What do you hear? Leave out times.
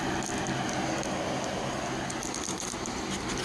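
Plastic packaging wrap crinkling in scattered short clicks and a couple of brief rustles, over a steady low hum.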